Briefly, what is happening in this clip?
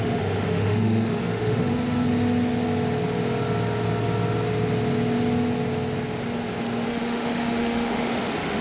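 Self-propelled crop sprayer's engine and drive running, heard from inside the cab as a steady, droning hum.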